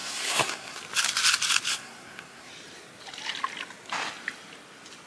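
Water sloshing inside a dried gourd canteen as it is handled, in a cluster of short splashy bursts in the first half and a few softer ones later.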